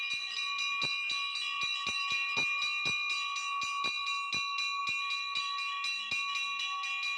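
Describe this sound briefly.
Puja bell ringing continuously with an even, unbroken metallic ring, with scattered light knocks beneath it.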